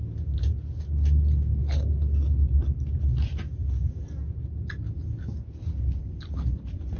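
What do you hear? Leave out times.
Close-up chewing and biting: a person eating with wet mouth clicks and crunchy bites into raw cucumber.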